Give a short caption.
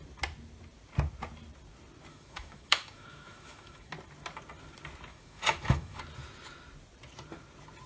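Scattered clicks and light knocks of a hard plastic charger housing and its circuit boards being handled and laid open.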